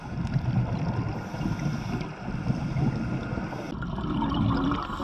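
Underwater recording during a scuba dive: a steady low rumble of water against the camera housing, with gurgling bubbles from the divers' exhalations. The higher part of the sound drops away abruptly a little after three and a half seconds in.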